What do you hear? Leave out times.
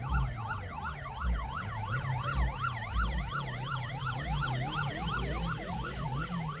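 Convoy escort siren sounding a fast, regular up-and-down yelp over a low rumble.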